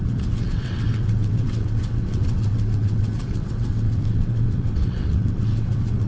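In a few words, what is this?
seasoning shaker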